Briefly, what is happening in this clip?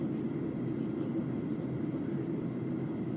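Steady jet airliner cabin noise heard from a window seat during descent: an even low rush of engine and airflow with a faint steady high tone over it.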